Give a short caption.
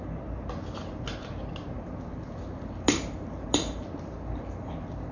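Cats eating from ceramic food bowls.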